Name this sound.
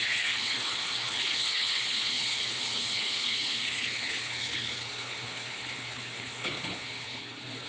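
sizzling pan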